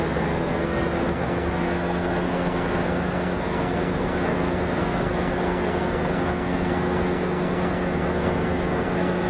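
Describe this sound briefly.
Light propeller aircraft's engine running steadily with a constant drone.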